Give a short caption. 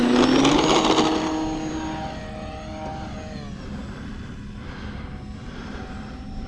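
The electric motor and propeller of a HobbyZone Apprentice S2 RC trainer plane spin up to full throttle for a takeoff roll.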